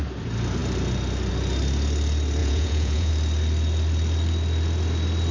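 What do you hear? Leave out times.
Suzuki Samurai's four-cylinder engine running while driving, heard from inside the vehicle.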